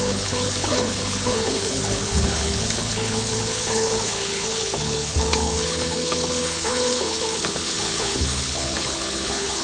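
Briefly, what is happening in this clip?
Petai (stink beans) and pounded chili and shallots sizzling in hot oil in a pan as they are stirred, with a few sharp clicks of the utensil against the pan.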